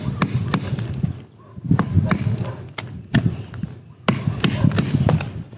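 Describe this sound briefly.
Knife blade chopping and chipping out fibre inside a hollowed bamboo root.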